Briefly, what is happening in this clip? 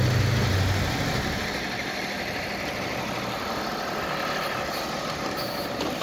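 Busy city street traffic: vehicles running past.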